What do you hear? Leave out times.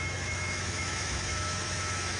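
Train sounds: a steady rumble and hiss, with faint thin high tones that come and go.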